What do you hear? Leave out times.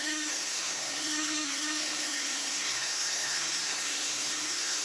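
Handheld electric cold fogger (ULV disinfection sprayer) running continuously, its motor and fan giving a steady loud blowing noise with a constant hum and whine as it sprays a fine mist.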